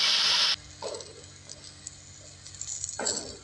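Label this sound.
angle grinder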